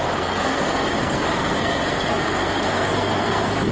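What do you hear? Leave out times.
Fire engine's diesel engine running as it drives slowly past, over crowd chatter.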